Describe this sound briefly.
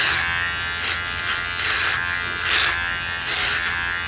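Electric hair clippers buzzing steadily while cutting short hair.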